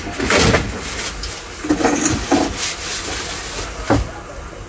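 A few scattered knocks and clatters of kitchen things being handled on a worktop, the loudest about half a second in and a sharp knock about four seconds in.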